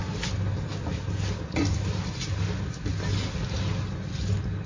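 Raw rice being stirred through spiced masala with a spatula in a steel pot: soft scraping and shuffling of grains against the metal, over a steady low hum.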